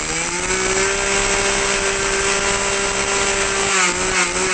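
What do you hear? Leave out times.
Kioritz 253 brush cutter's small two-stroke engine idling.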